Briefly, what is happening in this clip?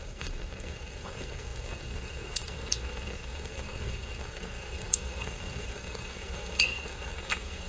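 Instant noodles cooking in a little water in a hot pan, with a steady sizzling hiss, while wooden chopsticks stir them. Several sharp clicks come from the chopsticks striking the pan.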